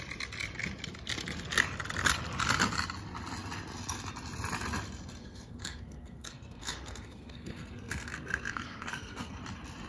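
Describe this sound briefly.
Small wheels of a three-wheeled swing scooter rolling and scraping on an asphalt driveway, with scattered clicks and rattles.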